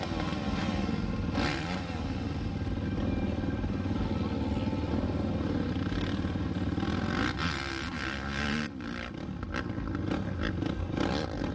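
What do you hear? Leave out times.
Sport quad (ATV) engines revving up and down, their pitch rising and falling with the throttle, with scattered sharp knocks.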